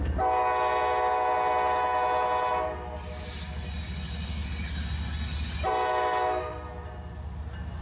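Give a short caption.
CSX diesel freight locomotive passing close by with its horn sounding.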